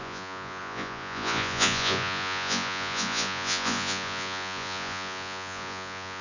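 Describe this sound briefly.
Wood pigeon pecking grain inside a glass jar.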